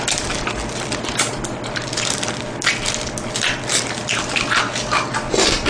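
A person chewing and biting into soy-barbecue-glazed fried chicken: a string of short, irregular mouth clicks.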